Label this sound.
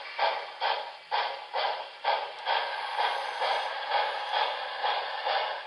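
model locomotive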